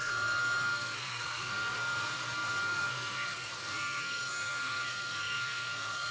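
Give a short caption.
Hair dryer running steadily with a constant high whine, blowing hot air onto a refrigerator's iced-up evaporator to defrost it.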